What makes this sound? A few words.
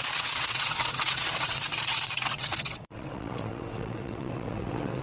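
aluminium foil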